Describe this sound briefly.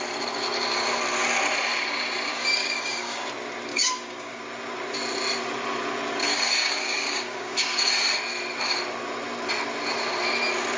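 Wood lathe with a Vega duplicator cutting a thin walnut spindle: the lathe's steady hum under the rasping hiss of the cutter taking slow, light cuts, the cutting noise easing off briefly several times as the cutter is fed along the part.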